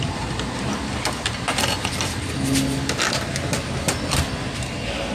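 Scattered light clicks and taps of hard plastic laptop case and hinge parts being handled, with a few sharper clicks around the middle.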